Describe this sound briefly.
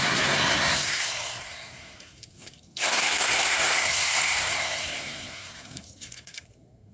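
Saker cordless mini chainsaw cutting through tree branches in six short bursts.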